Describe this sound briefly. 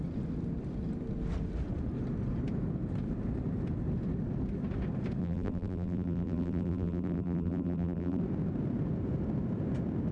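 Airbus A321 touching down and rolling out on the runway, heard from inside the cabin over the wing: a loud, steady roar of engine and runway noise.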